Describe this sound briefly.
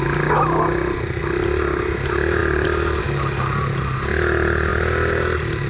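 Dirt bike engine running and revving up and down through a ride over rough grass, with rattling knocks as the bike goes over bumps.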